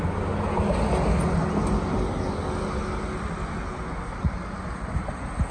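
A motor vehicle running close by: a low engine hum with road noise that swells about half a second in and fades after the middle. A few short low thumps come near the end.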